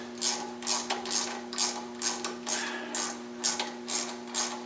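Short rasping clicks repeating about twice a second as a part is worked loose and unscrewed by hand from a mini bike's handlebar.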